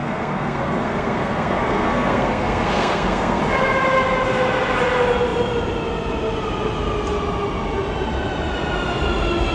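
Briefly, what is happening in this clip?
Madrid Metro Serie 3000 electric train pulling into the station. A rushing approach grows louder.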